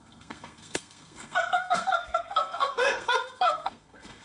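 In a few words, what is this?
laughter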